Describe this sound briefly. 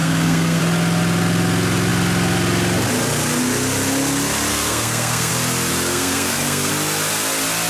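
Twin-turbocharged 5.3-litre LS V8 in a Chevy S10 making a pull under load on a chassis dyno. The engine starts low.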